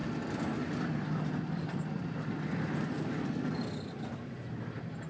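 Steady, loud rumbling engine and running noise of a vehicle, heard from inside its cabin.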